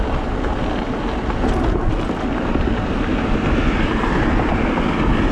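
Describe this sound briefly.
Steady wind rush on the microphone with tyre rolling noise from an e-bike riding along a trail: a deep, even rush that holds at one level throughout.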